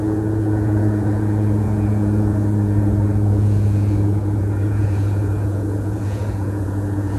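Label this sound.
engine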